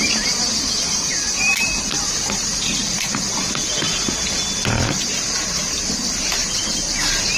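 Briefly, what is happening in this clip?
A steady high-pitched outdoor insect chorus, with scattered sharp clicks and snaps, the loudest sounds, from pruning shears and hands working the leafy shoots of a malta orange tree, and a few faint chirps.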